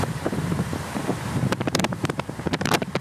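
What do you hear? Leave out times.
Wind buffeting the microphone of a phone filming from a moving car, over a steady low rumble of road and engine noise.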